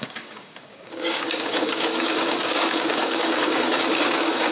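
A Japanese-made, all-metal Kenmore 158.1941 sewing machine starting up about half a second in and running steadily, its motor humming under the fine clatter of the needle and feed dogs as it sews a pine leaf stretch stitch.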